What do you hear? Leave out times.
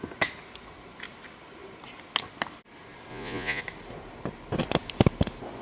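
Scattered light clicks and knocks of the camera being handled.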